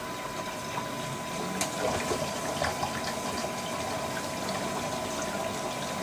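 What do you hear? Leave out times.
LG front-loading washer-dryer filling with water for its final rinse: a steady rush of water coming in while the soaked duvet sloshes in the turning drum.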